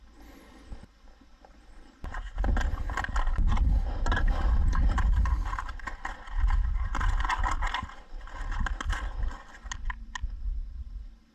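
Footsteps scraping along a frosty trail while hiking, starting about two seconds in, over a low rumble on the microphone.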